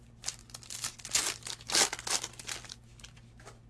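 Crinkling of a foil trading-card pack wrapper being handled, in a run of crackles from about half a second in until about three seconds, loudest near the middle.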